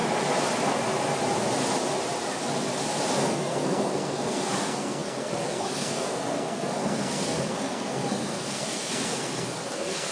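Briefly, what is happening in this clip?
Fountain water jets spraying and splashing back into their basin.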